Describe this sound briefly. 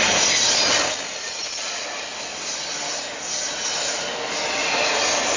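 Double-stack intermodal freight train rolling past, its steel wheels running steadily on the rails.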